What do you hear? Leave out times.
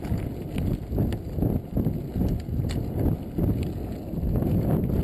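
Full-suspension mountain bike riding over a dirt and gravel road: a steady, muffled rumble of tyres on gravel with frequent knocks and rattles as the bike jolts over bumps.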